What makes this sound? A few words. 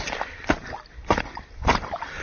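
footsteps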